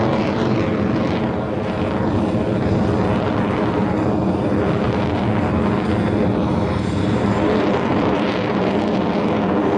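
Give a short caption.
F-22 Raptor's twin Pratt & Whitney F119 jet engines passing overhead.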